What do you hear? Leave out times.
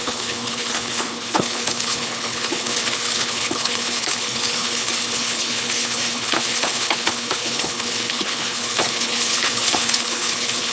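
Chopped meat and onions sizzling in a frying pan while a wooden spatula stirs them, with frequent light scrapes and taps of the spatula against the pan. A steady hum runs underneath.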